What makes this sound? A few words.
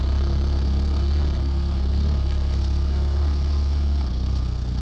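utility vehicle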